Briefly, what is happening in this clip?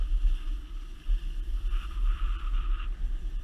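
Wind buffeting the microphone of a camera moving fast down a ski slope.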